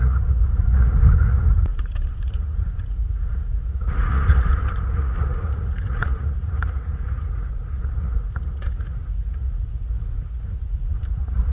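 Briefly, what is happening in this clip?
Muffled low rumble with scattered knocks and clicks, heard through a GoPro's sealed underwater housing as it is moved above and under meltwater in cryoconite holes.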